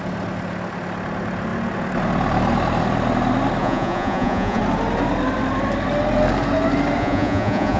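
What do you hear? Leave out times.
Manitou MLT 526 telehandler's Perkins diesel engine running.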